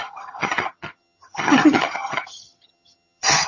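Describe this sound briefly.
Glazed ceramic pieces knocking and scraping together: small ceramic rocks set into the bed of a ceramic toy truck, and the truck moved about on a glazed ceramic tile.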